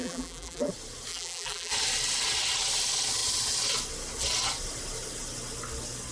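A cobbler's finishing machine runs with a steady motor hum while a piece of leather sole is pressed against its spinning sanding wheel. This gives a loud, even grinding hiss for about two and a half seconds, a brief second touch, then a lighter hiss, as the sole is ground to fine dust.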